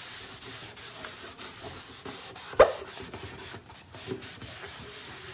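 A cloth wiping silicone spray into a plastic engine cover: a steady rubbing in repeated strokes, with one sharp knock about two and a half seconds in.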